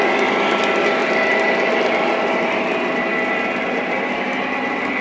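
Lionel O-gauge model trains running: a steady mechanical whir of locomotive motors and gears with wheels rolling on the track, a few steady whining tones running through it.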